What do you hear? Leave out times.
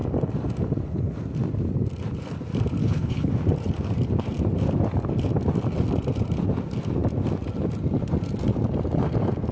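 Wind buffeting the microphone with road noise while riding an electric bike.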